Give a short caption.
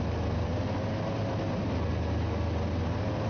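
Heavy construction machinery running together: a chain trencher cutting through limestone.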